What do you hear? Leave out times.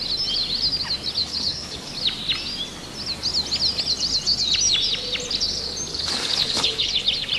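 Several small songbirds chirping and twittering without a break: quick, high, repeated notes and short trills.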